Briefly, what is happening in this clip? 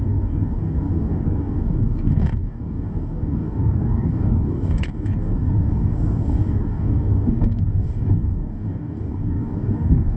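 Car interior road noise while driving: a steady low rumble of tyres and engine, with a few brief faint clicks.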